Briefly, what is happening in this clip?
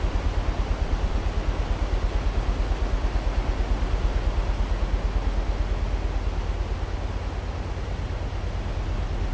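Water rushing loudly into a canal lock, over the steady low throb of a narrowboat's idling diesel engine.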